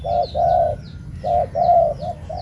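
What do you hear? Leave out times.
Spotted dove cooing over and over, phrase after phrase with only short breaks.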